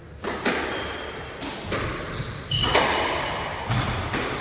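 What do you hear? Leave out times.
Squash rally.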